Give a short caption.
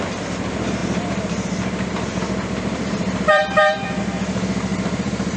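7.5-inch gauge miniature railroad train running.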